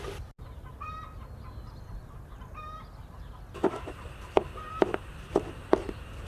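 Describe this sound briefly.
A kitchen knife slicing tomatoes on a plastic cutting board.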